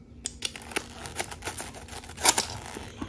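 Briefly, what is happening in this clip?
Packaging being torn open by hand: crinkling and tearing of wrapping and tape in scattered short crackles.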